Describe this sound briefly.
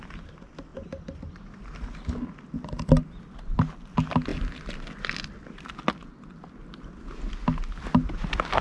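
Scattered light clicks, taps and rustling as a tabby cat steps along a fence rail and is petted by hand.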